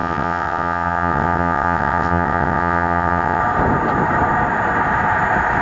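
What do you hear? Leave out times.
Class 43 HST power car approaching at high speed, its diesel engine and steady high whine growing louder as it nears.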